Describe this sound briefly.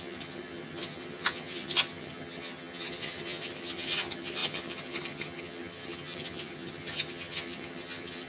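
Small clear plastic bag of rhinestones crinkling as it is handled, with a few sharp clicks of gems and taps on the tabletop.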